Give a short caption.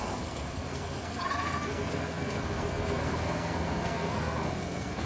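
John Deere 5305 tractor's three-cylinder diesel running steadily under load as its rotavator churns wet, muddy paddy soil.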